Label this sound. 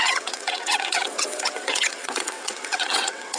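sandpaper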